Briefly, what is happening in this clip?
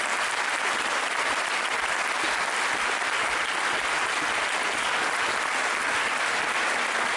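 An audience applauding steadily, many people clapping at once in a dense, even wash.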